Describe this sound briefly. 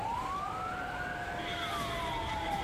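Ambulance siren wailing.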